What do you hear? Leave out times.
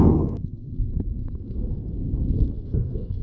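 Underwater sound heard through an action-camera housing: low rumbling and churning of water as a freediver swims and kicks his fins.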